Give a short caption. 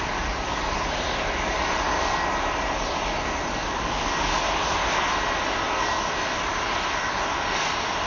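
Jet airliner engines running loud and steady at close range.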